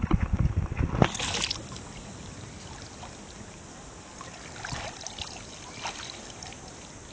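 Water splashing as a person swims and pushes up out of shallow river water, with a sharp splash about a second in; after that, steady flowing-water hiss with a few small splashes and drips.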